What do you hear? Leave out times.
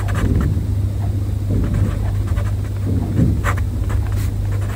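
Pen writing Chinese characters on a sheet of paper: an uneven run of short scratches and light taps of the pen tip as each stroke is made, over a low steady hum.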